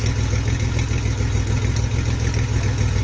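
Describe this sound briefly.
Chevy Beretta Z26 idling steadily through a custom 2.5-inch exhaust, a low, even exhaust note.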